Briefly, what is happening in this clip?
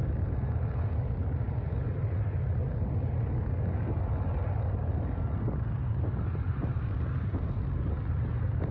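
Military aircraft engine noise with a heavy low rumble.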